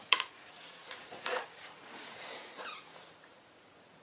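Light handling of small hobby items: a sharp click about a third of a second in, then a few softer taps and rustles as a model lamp and paintbrush are handled.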